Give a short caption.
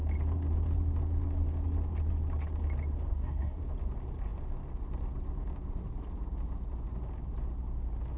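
BMW E36 320i's 2.0-litre straight-six heard from inside the cabin, running under load with the revs rising and falling as the car slides on ice.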